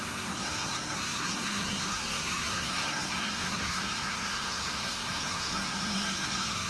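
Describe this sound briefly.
Carpet-cleaning hot-water extraction equipment running steadily: a motor drone with a hiss of suction.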